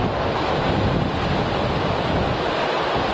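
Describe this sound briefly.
Steady rushing wind and sea noise on the open deck of a ferry under way, with wind buffeting the microphone.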